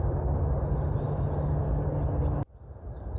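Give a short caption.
Outdoor ambience: a steady low rumble with faint high bird chirps.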